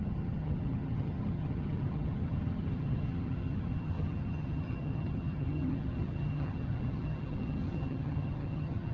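Steady low rumble of city road traffic, joined about two and a half seconds in by a thin, steady high whine.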